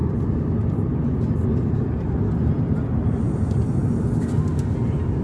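Jet airliner cabin noise in flight: a steady, even low roar heard from inside the passenger cabin.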